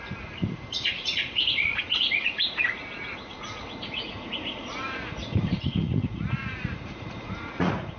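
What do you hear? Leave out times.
Several wild birds calling, recorded in a backyard in Western Australia: repeated short arching calls.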